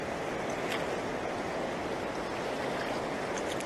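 Steady rush of a fast-flowing river running high, with a few faint clicks.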